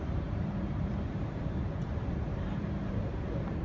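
Steady street traffic noise on a wet city road, with a low engine hum underneath.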